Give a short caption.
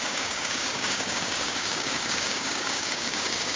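Steady rushing of a waterfall's falling water, an even hiss without breaks.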